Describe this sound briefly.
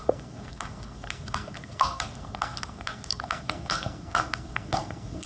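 Red silicone spatula stirring thick cream cheese batter in a glass bowl.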